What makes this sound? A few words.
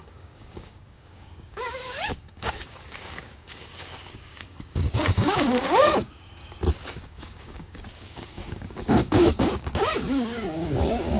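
zipper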